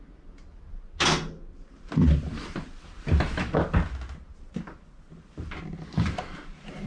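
A sharp clack about half a second in, then a run of dull thumps and knocks.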